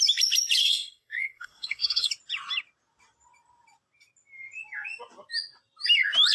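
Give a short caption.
White-rumped shama (murai batu) singing loudly in rapid, varied phrases of whistles and harsh chattering notes.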